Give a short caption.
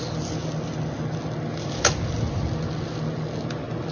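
Blue painter's tape being pulled off its roll and pressed around a plastic power-bank case: a soft, noisy peeling and rustle.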